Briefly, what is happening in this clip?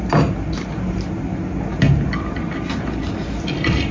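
Metal spoon scraping and tapping in a black plastic takeaway box of biryani, and the box knocking against a ceramic plate as the rice is tipped out onto it. Scattered small clicks.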